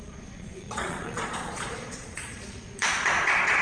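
Table tennis rally: the ball clicking off bats and table several times, starting about a second in. It is followed by a much louder burst of noise near the end.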